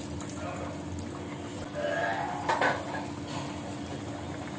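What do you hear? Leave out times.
Hot oil sizzling steadily as lentil fritters (piyaju) deep-fry in a pan.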